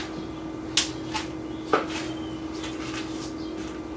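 Light handling sounds of a person moving about and picking up a phone: three short knocks and taps about one, one and a half, and two seconds in, over a faint steady room hum.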